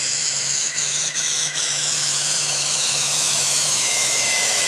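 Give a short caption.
Turbocharged International diesel pulling tractor running flat out while dragging a weight-transfer sled, with a loud high whine over the engine note.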